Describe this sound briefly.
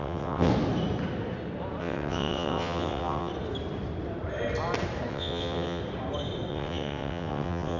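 Badminton rally in a large hall: sharp cracks of rackets striking the shuttlecock.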